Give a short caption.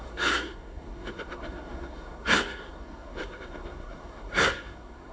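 Heavy, rhythmic breathing.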